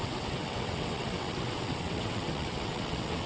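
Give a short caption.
Water pouring steadily over a low weir and churning white in the pool below, a constant rushing noise.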